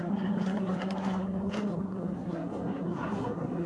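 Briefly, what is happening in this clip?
A long-handled tool scraping and knocking through wet debris in shallow muddy water, in scattered clicks and scrapes.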